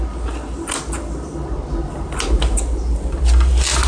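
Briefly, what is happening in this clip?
Handling of a football shoulder pad: a few scattered clicks.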